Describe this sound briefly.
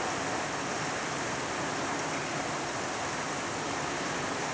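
Heavy rain downpour.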